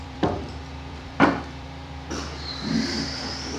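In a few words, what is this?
tools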